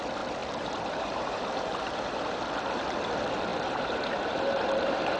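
Water running steadily over the low stone edges of a shallow street water basin. Near the end a tram's steady whine comes in and grows louder as the tram approaches.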